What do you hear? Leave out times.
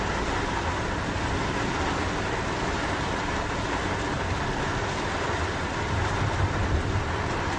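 Steady cabin noise inside a Maruti Suzuki Alto K10 driving through heavy rain: the hum of its small three-cylinder petrol engine under an even hiss of rain and wet road.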